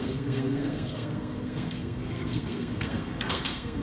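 Indistinct murmur of several people's voices in a small stone room, with a short, louder rustle about three and a half seconds in.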